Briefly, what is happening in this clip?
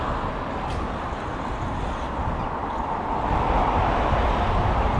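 Street ambience with road traffic.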